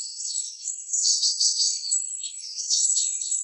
Soundscapes > Nature
A recording from Hopwas woods. Edited using RX11.